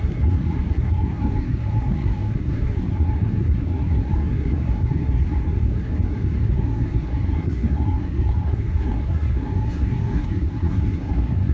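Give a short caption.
Boeing 787 cabin noise on approach: a steady low rumble of engines and airflow heard from a window seat, with a constant high hum on top.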